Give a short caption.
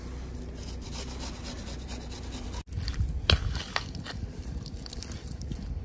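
A garlic clove rasped on a metal hand grater over a wooden bowl in quick repeated strokes.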